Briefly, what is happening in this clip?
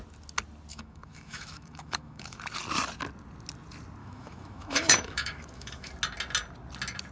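Sticky clear-glue glitter slime being squeezed and pulled by hand, giving irregular wet clicks and pops.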